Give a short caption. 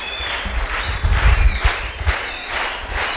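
An audience applauding in a large hall.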